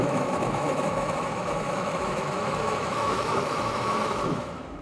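Countertop blender motor running at high speed, blending steamed carrots and hot liquid into soup: it starts abruptly with a steady whine and winds down near the end.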